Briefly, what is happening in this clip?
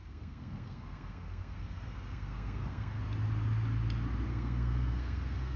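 Road traffic passing, a low rumble that swells and fades.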